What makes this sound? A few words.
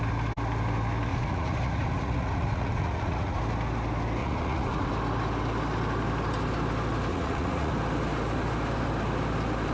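thresher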